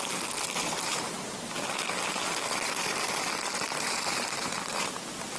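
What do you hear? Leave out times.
Tissue paper rubbed and scrunched under fingertips.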